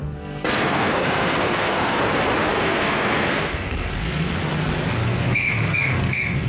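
A sudden burst of loud, rattling gunfire lasting about three seconds, fired from a passing car on an old film soundtrack, then the car's engine running as it drives off, with short shrill blasts repeating near the end.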